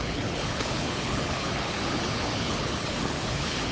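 Steady, faint outdoor background noise with no distinct source, broken only by a single light tick about half a second in.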